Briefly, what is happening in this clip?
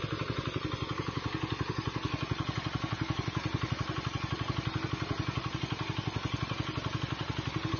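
Field Marshal 5 hp single-cylinder diesel engine of a walk-behind mini tractor running steadily under load as it pulls a furrowing plough through soil.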